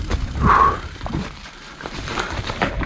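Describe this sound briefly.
Mountain bike rolling down a trail, with tyre and trail rumble and wind on the camera microphone growing steadily louder as it picks up speed. Scattered sharp clicks and knocks come from the bike over the ground.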